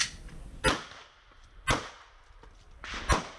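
A string of about five rifle shots from an Arsenal SL-104 AK-pattern rifle, fired at uneven intervals with the last two in quick succession, each crack trailing off in a short echo.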